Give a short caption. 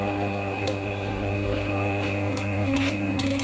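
Electric motor of a powered hi-lo chiropractic table running with a steady hum as it tilts the table back upright, with a few faint clicks.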